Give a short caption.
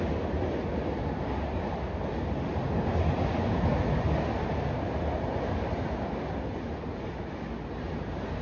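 Western Railway suburban electric local train running along the platform, its wheels rumbling and clattering on the rails.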